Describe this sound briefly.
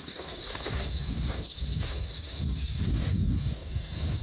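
Footsteps on a hiking trail.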